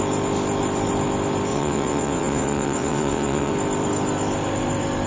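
Aquarium air pump and filter running: a steady electrical hum with a hiss of air bubbles and a thin high whine.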